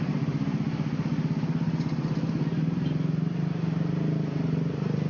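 Battered mushroom strips deep-frying in a wok of hot oil, sizzling steadily, under the louder, steady low hum of an idling engine.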